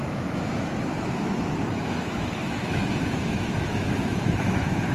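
Sea surf washing onto a sandy beach, a steady rush of noise, with wind buffeting the microphone.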